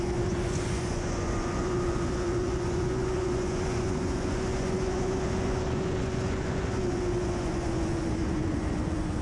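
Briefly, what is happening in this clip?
Honda sport motorcycle cruising on the highway: steady engine note under heavy wind rush.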